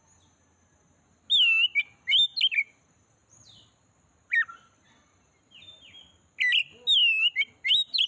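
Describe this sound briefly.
Oriental magpie-robin of the black-breasted form singing.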